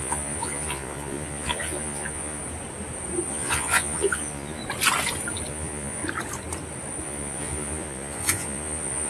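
Hands groping and sloshing in shallow muddy water, with scattered small splashes and trickles.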